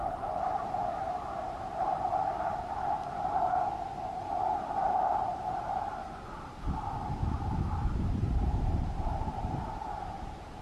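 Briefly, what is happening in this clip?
Wind whistling over the balloon payload's camera housing, a wavering hollow tone that rises and falls in strength.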